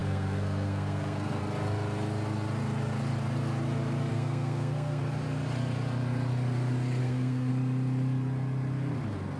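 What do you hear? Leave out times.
A 1982 Hahn fire truck's 8V71N Detroit Diesel, a naturally aspirated two-stroke V8, pulling on the road, heard from inside the cab.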